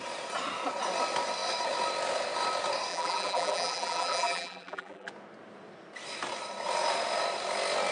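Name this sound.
power tool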